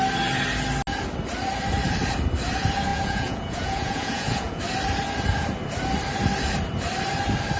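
Mimaki wide-format inkjet printer printing, its print-head carriage motor whining in a short rising-then-steady tone on each pass, about once a second, over a constant mechanical hum.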